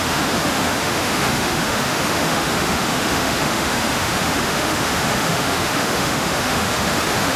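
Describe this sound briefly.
River whitewater cascading over rock ledges at the upper drop of a waterfall: a steady, even rush of falling water that does not change.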